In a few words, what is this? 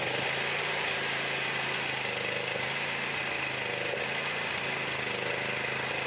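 mower engine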